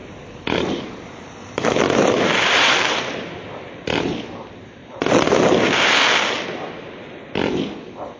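Aerial firework shells bursting: three loud bangs about three and a half seconds apart, each trailing off in a long fading crackle, with a smaller, sharper bang about a second before each one.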